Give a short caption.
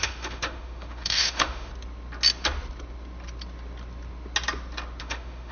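A hand socket ratchet with an extension clicking in short bursts of rapid ticks, with pauses between, as it turns the bolts at the base of a Corvette's manual-transmission shifter.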